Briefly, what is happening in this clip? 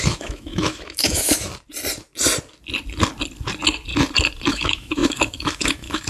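Close-miked crunching and chewing of a breaded, deep-fried cheese pork cutlet: the crisp fried crust cracks in quick, dense bites, broken by a few short pauses.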